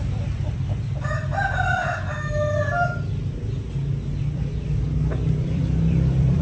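A rooster crowing once, a call of about two seconds, over a steady low rumble.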